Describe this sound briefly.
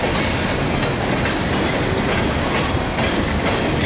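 CSX freight train's cars rolling past close by: a steady, loud rumble and clatter of steel wheels on the rails.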